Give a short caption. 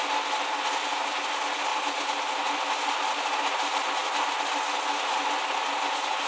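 Microwave and infrared conveyor dryer running while it dries moulded pulp egg trays: a steady machine noise with a constant hum of several steady tones over a broad hiss.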